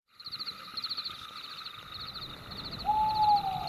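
Forest ambience of birds, starting a moment in: short, rapid, high-pitched chirping trills repeating in quick series. About three seconds in comes a single whistled call that falls slowly in pitch.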